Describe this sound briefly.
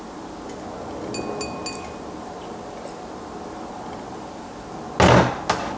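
A stemmed wine glass handled while someone drinks from it.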